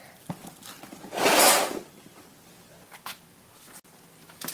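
Steel tape measure blade being pulled out of its case: one brief zipping rasp about one and a half seconds in, with a few light clicks and knocks of handling around it.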